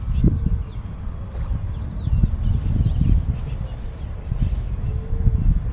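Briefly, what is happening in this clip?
Birdsong: a songbird repeating quick, swooping high notes again and again, over a steady low rumble.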